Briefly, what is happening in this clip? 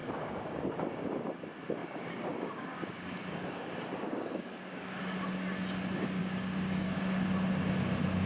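Class 222 Meridian diesel multiple unit at a station platform.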